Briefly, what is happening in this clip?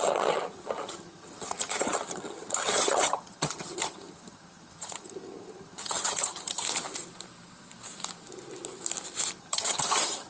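Packaging being handled by hand.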